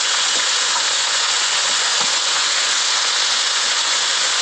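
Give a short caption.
Chopped bottle gourd (lau) leaves frying in hot oil in an aluminium kadai.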